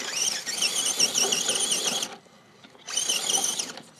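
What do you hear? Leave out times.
Electric drivetrain of an Axial SCX10 RC rock crawler (Holmes Hobbies 35-turn Torquemaster brushed motor through hardened steel transmission gears) whining high under throttle: three short bursts.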